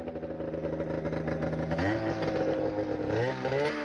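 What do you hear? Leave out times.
Modified 1997 Arctic Cat 440 snowmobile's two-stroke twin engine, fitted with race carbs, pistons and heads, running at a steady idle.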